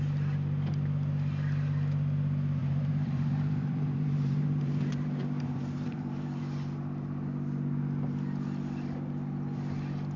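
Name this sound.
outboard motor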